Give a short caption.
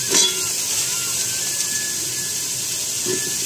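Steady sizzling hiss of spices frying in a pot on a wood-fired clay stove.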